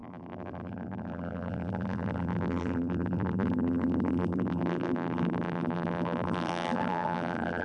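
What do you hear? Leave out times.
Drift cars sliding sideways in tandem: several engines revving up and down on the throttle, with tyres skidding and squealing.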